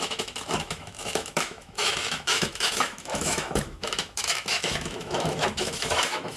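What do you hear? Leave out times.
Stiff plastic clamshell blister packaging being pried, bent and pulled open by hand, with many sharp clicks, crackles and crinkles of the plastic.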